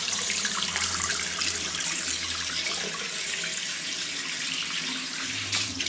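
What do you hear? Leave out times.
Tap water running steadily into a ceramic washbasin.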